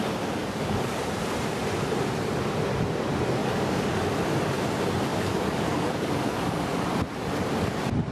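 Storm-surge surf churning and washing over a sea wall, a loud steady rush of breaking water, with wind buffeting the microphone. Near the end the hiss of the water drops away and gusty wind rumble takes over.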